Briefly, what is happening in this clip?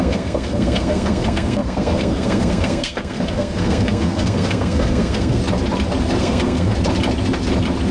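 AMX Caravelle X4500 diesel railcar under way, heard from inside its driver's cab: a steady engine drone with wheels running on the rails and faint rail clicks.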